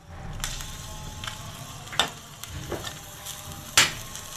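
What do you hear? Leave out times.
A steel spoon clinks and scrapes repeatedly against a stainless steel frying pan as diced chicken is stirred in a little oil.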